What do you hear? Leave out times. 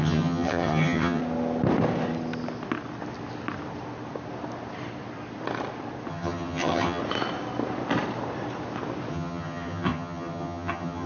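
Tennis balls struck with a racket and bouncing on a hard court.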